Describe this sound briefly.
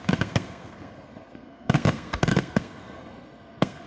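Aerial firework shells bursting.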